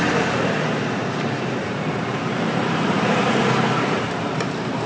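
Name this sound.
griddle utensils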